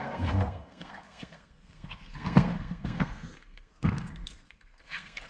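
Footsteps on a concrete floor, with scattered knocks and rustles of handling.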